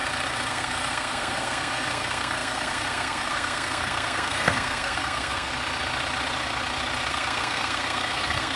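Fire engine's diesel engine idling steadily, with a single short knock about four and a half seconds in.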